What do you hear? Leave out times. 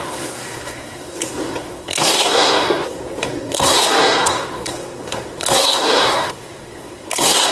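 Cordless 15-gauge finish nailer driving nails into thick trim moulding.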